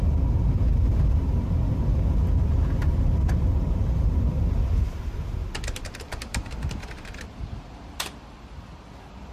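Low road rumble inside a moving vehicle, which drops away after about five seconds. A quick run of small clicks follows, then one sharper click.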